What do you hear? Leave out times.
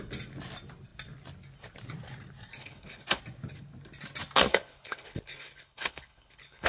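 A steel shovel digging into hard, gravelly road base: repeated scraping and crunching.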